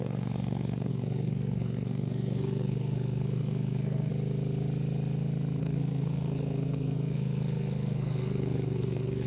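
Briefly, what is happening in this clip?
Polaris Sportsman 850 H.O. ATV's twin-cylinder engine running steadily while the quad wades through a shallow river.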